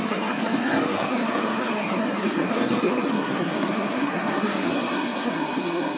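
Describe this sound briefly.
Paris tram running on its rails.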